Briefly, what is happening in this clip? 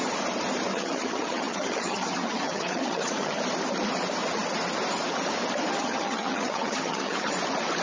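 Insects trilling.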